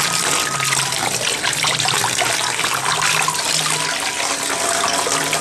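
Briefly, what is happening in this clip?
Hands washing and rubbing a colander full of small freshwater fish: wet rubbing and water trickling.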